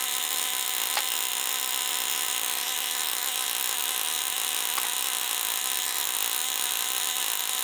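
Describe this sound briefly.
Two-stroke Husqvarna T540 XP Mark III top-handle chainsaw idling with a steady buzz.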